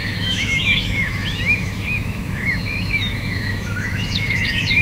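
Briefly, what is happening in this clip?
Dawn chorus: many songbirds singing at once, their chirps, whistles and trills overlapping without a break.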